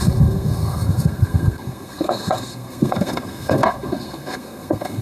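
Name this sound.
screwdriver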